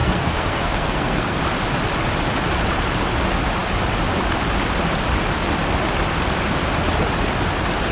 양재천, 장마철 비온 뒤 물이 불었을 때의 소리.
Yangjaecheon Stream, monsoon season. flowing water